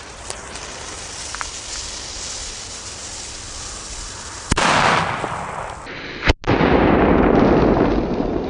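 A Dumbum Black Edition firecracker (F2 Böller) going off on a paved path. There is a sharp crack about four seconds in, then the loudest bang about six seconds in, followed by a loud rush of noise.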